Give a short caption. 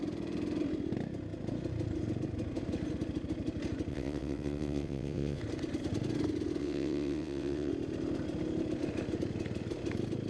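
2006 KTM 200 XC-W's 200 cc two-stroke engine running as the bike is ridden along a rough trail, its revs rising and falling a little. Short clatters and knocks from the bike over rocky ground run through it.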